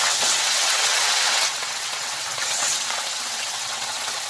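Rui (rohu) fish steaks frying in hot mustard oil in a kadai: a dense, steady sizzling hiss with small crackles of spattering oil, dropping a little in level just under two seconds in.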